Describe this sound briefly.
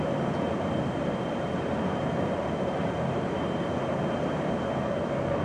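Oxyacetylene cutting torch with an inch-and-a-half-rated tip, its preheat flame burning with a steady, even rushing noise and a faint steady tone in it.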